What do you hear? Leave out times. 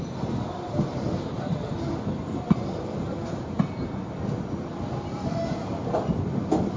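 Two passenger trains running side by side, heard from the open door of one coach: steady rolling rumble of wheels on rail with clickety-clack over the joints, scattered clicks and a few faint brief wheel squeals. The noise grows slowly louder.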